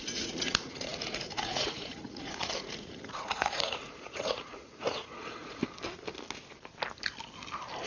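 Close-up sounds of a person eating crunchy food: irregular crisp crunches and bites with chewing between them.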